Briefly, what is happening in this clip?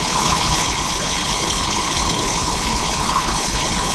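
Tap water running steadily into a stainless steel sink and down the drain, while a green abrasive scrubber pad is rubbed on the wet steel to sand out stains and marks (regraining the sink).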